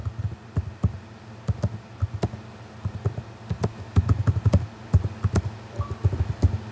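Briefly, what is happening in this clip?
Typing on a computer keyboard: quick, irregular keystrokes as a chat message is typed out and sent.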